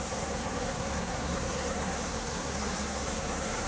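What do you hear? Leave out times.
A tractor engine drives a New Vishwakarma cutter thresher threshing ajwain (carom) crop, making a steady, loud mechanical hum with the engine's drone beneath.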